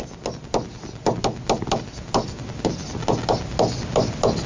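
Pen tip tapping and clicking against the glass of an interactive touchscreen whiteboard as letters are written by hand: a string of sharp, irregular taps, about three a second, the loudest near the end.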